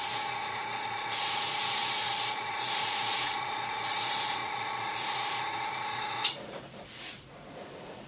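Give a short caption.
Airbrush spraying in short on-off bursts of hiss.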